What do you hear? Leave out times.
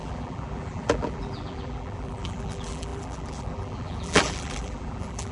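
Digging in soil in a plastic plant pot with a metal hand trowel.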